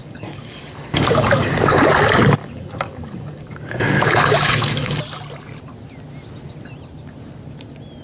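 Electric trolling motor on the boat's bow running in two short spells of about a second and a half each, a whooshing noise with a low steady hum.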